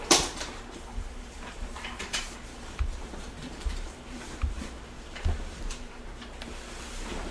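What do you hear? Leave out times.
Scattered clicks and knocks from someone working at a laptop next to a microphone, keys and handling.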